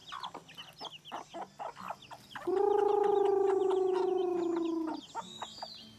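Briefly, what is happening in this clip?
Native chickens feeding.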